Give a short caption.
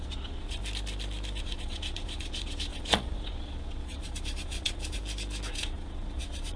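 Sanding strokes on small plastic model-kit track parts, rapid and back-and-forth, in two runs, cleaning notches off the undersides.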